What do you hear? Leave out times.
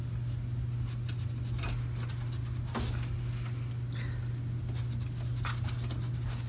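Scattered light scratches and clicks as a Himalayan cat and a person's hand play on a white wire closet shelf.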